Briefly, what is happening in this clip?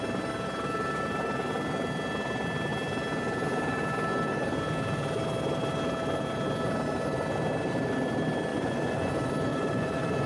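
Helicopter running, heard from inside its cabin: a loud, steady rumble of rotor and engine with several steady high whines on top.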